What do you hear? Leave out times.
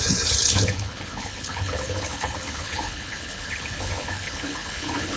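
Kitchen faucet running steadily, its stream pouring into a saucepan of chopped vegetables and filling it with water.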